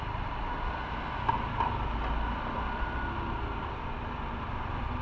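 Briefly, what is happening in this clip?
Motorcycle engine running with road and wind noise while riding.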